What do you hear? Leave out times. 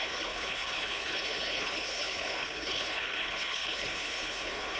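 Jeweller's gas torch hissing steadily as its blue flame heats a silver ring blank to anneal it.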